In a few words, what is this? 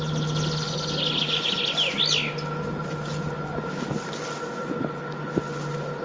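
bird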